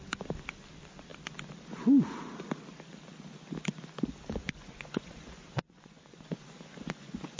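Steady rain falling on creek water, with scattered sharp ticks of drops striking close by, on the kayak or gear. A brief low hum-like voiced sound comes about one and a half seconds in.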